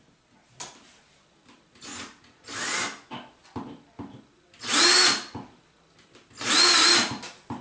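Cordless drill boring into the tile top of a shower curb in short trigger bursts. Each burst comes up to a whine, and the two loudest and longest come about four and a half and six and a half seconds in.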